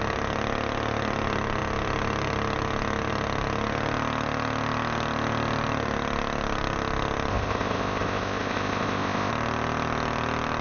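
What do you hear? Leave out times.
Predator 212 single-cylinder four-stroke engine on a mud motor, upgraded to about 9 hp with a go-kart kit, running hard as it pushes the jon boat at speed.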